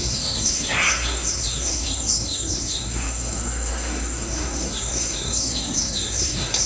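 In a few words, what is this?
bird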